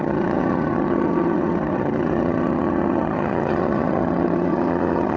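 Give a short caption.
Pressure washer engine running while the wand sprays water on the wall.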